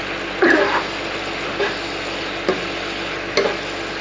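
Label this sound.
stir-frying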